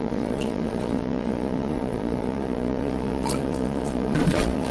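A steady low hum, with a few light clicks and then a quick cluster of sharp knocks about four seconds in as a plastic measuring spoon is tipped and tapped against the mixing bowl to empty olive oil into it.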